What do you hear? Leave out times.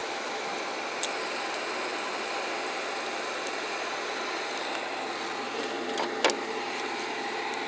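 Hammer striking a cable clip's nail into a wooden utility pole.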